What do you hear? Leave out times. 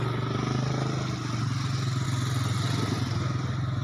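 Motorcycle engine running steadily at an even, unchanging pitch.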